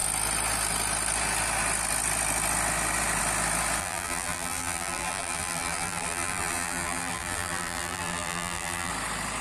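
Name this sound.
tractor engine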